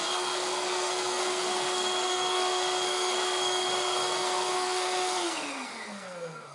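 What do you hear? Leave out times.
Tefal Dual Force TY6751 cordless stick vacuum running on its lower power setting.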